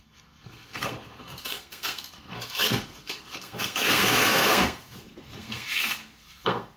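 Packing being handled in a large shipping crate: rubbing and knocks against the foam and crate, with one loud tearing noise lasting nearly a second about three and a half seconds in as a strap across the packing is pulled, and a sharp knock near the end.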